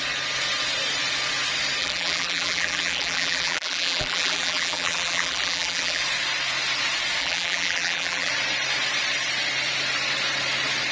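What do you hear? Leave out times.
Large vertical band saw running steadily while a teak log is fed through the blade: a continuous cutting hiss over a steady low motor hum.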